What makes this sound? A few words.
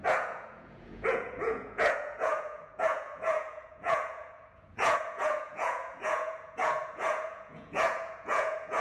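puppy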